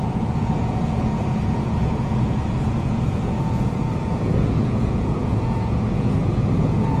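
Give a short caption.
Cabin interior of a Kawasaki Heavy Industries C151 metro train running at speed: a steady rumble of wheels on rail with a continuous motor hum and faint higher whining tones.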